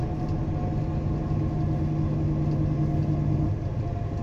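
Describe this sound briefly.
A moving tractor-trailer heard from inside its cab: a steady drone of diesel engine and road noise.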